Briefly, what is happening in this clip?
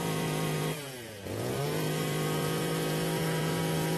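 Kawasaki TG24 24 cc two-stroke brush cutter engine, just pull-started, revving up to a steady high-pitched full throttle.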